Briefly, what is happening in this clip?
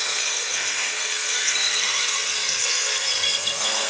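Handheld power tools working on bare car-body steel: a rotary sander's abrasive disc whines and scrapes against the metal. The sound changes abruptly several times as the work cuts from one tool pass to another.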